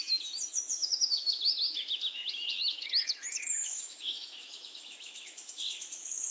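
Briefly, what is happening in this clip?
Songbirds singing.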